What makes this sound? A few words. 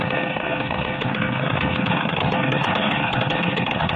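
scooter engine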